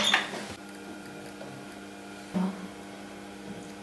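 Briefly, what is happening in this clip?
Handling noise from threading the upper thread of a sewing machine.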